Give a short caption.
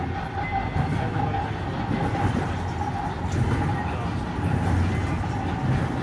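Model railroad freight cars rolling past on the track: a steady rumble of small wheels on rail joints, with a thin steady whine running under it.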